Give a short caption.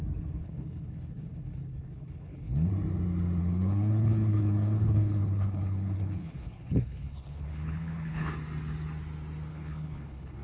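Engines of lifted off-road 4x4s crawling over rough trail at low revs.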